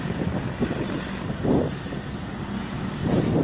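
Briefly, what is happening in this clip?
Wind buffeting the microphone in irregular gusts over the steady low rumble of a vehicle travelling along a street.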